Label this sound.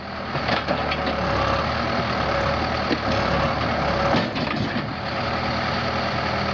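backhoe engine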